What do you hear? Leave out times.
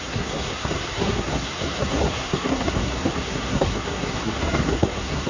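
Moving passenger train heard from an open coach door: a steady rumble and clatter of wheels on the rails, with wind buffeting the microphone.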